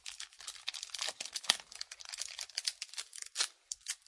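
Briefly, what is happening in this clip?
The wrapper of a Tim Hortons Upper Deck hockey card pack crinkling and tearing as it is ripped open by hand.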